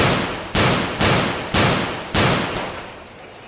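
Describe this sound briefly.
Gunfire.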